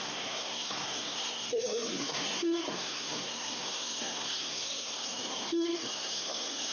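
Several Mini-Z 1:28-scale electric RC cars racing on a tiled mat track, their small motors and tyres making a steady high-pitched hiss and whine. A few brief louder blips come through about one and a half, two and a half and five and a half seconds in.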